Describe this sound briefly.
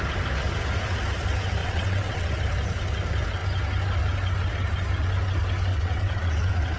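Komatsu crawler bulldozer's diesel engine running steadily.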